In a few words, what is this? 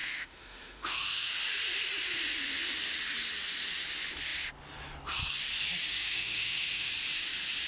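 hiss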